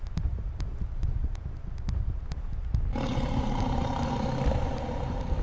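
Steady low rumble with scattered clicks, like wind buffeting the microphone. About three seconds in, a loud droning sound with several held tones comes in suddenly and stays.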